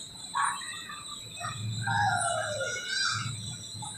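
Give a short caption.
Outdoor garden ambience.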